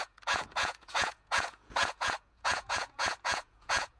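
Airsoft rifle firing single shots in quick succession, about four a second, each a short sharp crack of the gun cycling.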